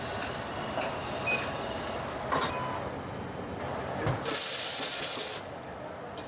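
Coffee-shop counter noise while a hot drink is made: scattered knocks and clinks of cups against a steady background hum. About four and a half seconds in comes a hiss of about a second from the espresso machine's steam.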